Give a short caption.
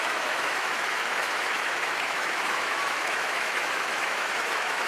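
Concert-hall audience applauding steadily after the orchestra's last note dies away.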